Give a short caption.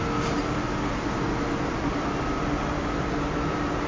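Steady machine hum and low rumble with a few faint steady tones, without change throughout.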